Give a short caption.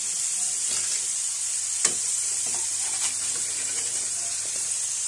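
Potato fries sizzling steadily in hot oil as the finished fries are lifted out with a perforated metal spatula.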